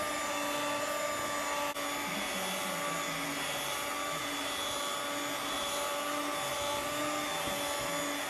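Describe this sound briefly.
Handheld electric mixer running at a steady speed, a continuous motor whine as its beaters work through thick cake batter in a plastic bowl.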